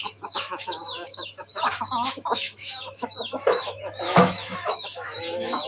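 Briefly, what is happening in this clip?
Chicks peeping continually in short, high chirps, with a hen clucking lower beneath them.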